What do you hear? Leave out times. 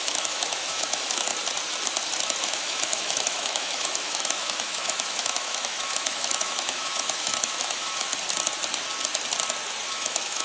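Model train running on the track: a dense, rapid clatter of wheels over the rail joints.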